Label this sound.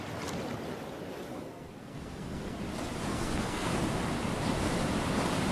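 ocean waves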